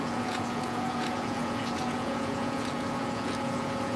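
A person eating instant noodles: short, wet mouth clicks as noodles are slurped in and chewed, every half second or so. Under them runs a steady background hum.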